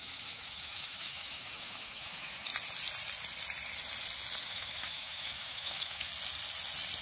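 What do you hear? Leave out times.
Whole crucian carp frying in oil in a cast-iron pan: a steady sizzle with scattered small pops.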